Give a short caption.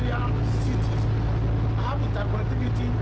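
A man talks over a loud, steady low hum from the onboard equipment of a light-rail metro car standing at the station.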